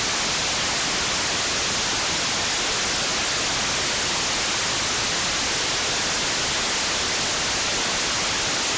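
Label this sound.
static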